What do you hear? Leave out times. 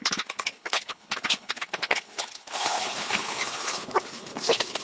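Kitchen knife chopping carrots on a wooden cutting board: runs of quick, sharp knocks with short pauses between them.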